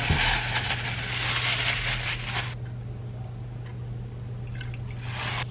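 Plastic bag crinkling and rustling for almost three seconds as frozen sliced pork is shaken out of it into a glass bowl, then a short second rustle about five seconds in, over a low steady hum.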